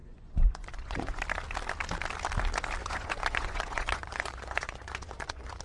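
Large outdoor audience applauding at the close of a speech, the clapping starting about a second in and thinning out near the end. A single low thump just before the clapping begins.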